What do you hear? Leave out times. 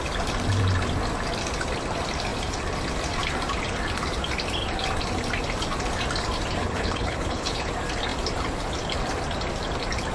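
Manioc juice trickling and dripping from a woven tipiti press into a pot as a woman bears down on its wooden lever, with a few dull knocks.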